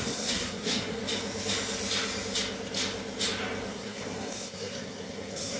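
Truck engine idling steadily with a pulsing hum, overlaid by scattered short clicks and hisses.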